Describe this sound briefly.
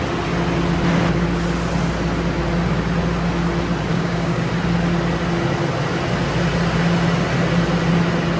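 Bombardier Toronto Rocket subway train at a platform, its equipment giving a steady low hum over a broad rumble.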